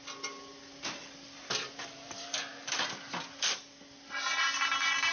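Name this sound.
cut-off saw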